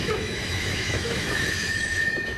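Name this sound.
freight train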